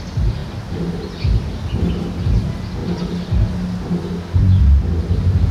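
Low, gusting rumble of wind buffeting the microphone, growing louder about four and a half seconds in.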